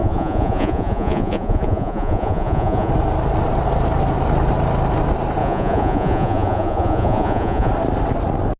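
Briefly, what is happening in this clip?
Royal Enfield 411cc single-cylinder motorcycle engine running steadily under way, heard from the rider's seat with road and wind noise.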